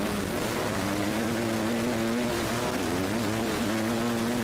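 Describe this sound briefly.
Motocross bike's engine heard close up, revving hard and easing off again and again as it is ridden through the gears.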